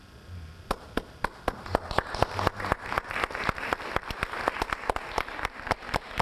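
Audience applauding: a few separate claps about a second in, quickly building into full applause, with one nearby clapper standing out at about four claps a second.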